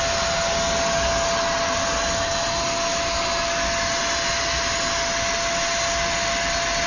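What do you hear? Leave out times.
Electric handheld paint spray gun running while spraying: a steady motor whine over an even, airy hiss.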